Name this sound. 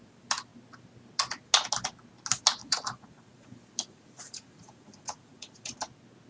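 keyboard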